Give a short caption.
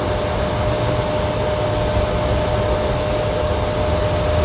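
Room tone during silent prayer.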